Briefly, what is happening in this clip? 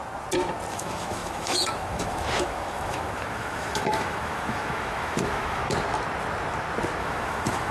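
Scattered sharp knocks and clunks of wood on wood as logs and split blocks are shifted and set down.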